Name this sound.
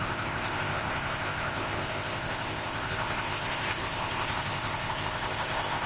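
truck engine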